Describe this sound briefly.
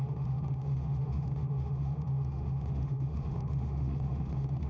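Steady rush of wind and low road rumble on the microphone of a bicycle ride at about 40 km/h, continuous throughout.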